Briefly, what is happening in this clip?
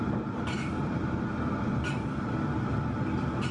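Wontons deep-frying in a wok of bubbling oil over a steady, loud kitchen roar from the gas burner and fans.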